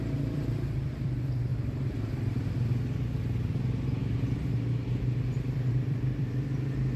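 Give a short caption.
ATV engine running steadily, a continuous low drone at a fairly even pitch.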